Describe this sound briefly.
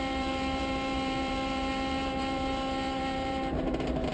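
Honda Civic F2000 rally car's four-cylinder engine, heard from inside the cockpit, running flat out on a straight at one steady note.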